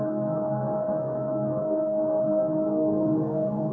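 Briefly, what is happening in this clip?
Gong played in reverse: a steady, dense drone of many overlapping overtones, with no strikes heard.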